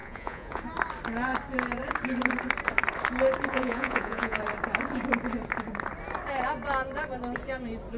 Matilde Politti Simona di Gregorio - antichi canti femminili siciliani (edirol r-09hr)
SIC, Italia